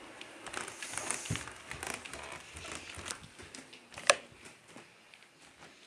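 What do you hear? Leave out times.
Handling noise from a handheld phone: rustling against the microphone and scattered knocks.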